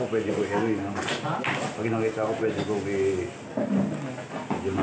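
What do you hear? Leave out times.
People talking in untranscribed speech, with a few sharp clicks.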